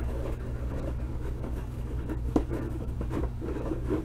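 Wooden popsicle stick scraping and rubbing against a fabric lampshade as glue is worked into the seam, in short, irregular strokes with a few sharper clicks.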